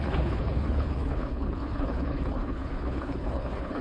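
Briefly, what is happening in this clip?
Wind noise on the microphone and tyre rumble from a mountain bike rolling along a rough asphalt street.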